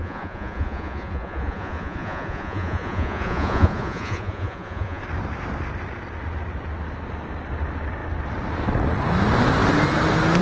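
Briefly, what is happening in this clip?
Wind rushing over the camera on an electric RC model plane in flight, with a low rumble.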